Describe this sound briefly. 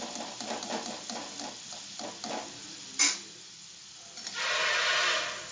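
Chana dal deep-frying in hot oil in a kadai, a steady sizzle, while a perforated metal skimmer scrapes and clinks against the pan as the browned dal is scooped out.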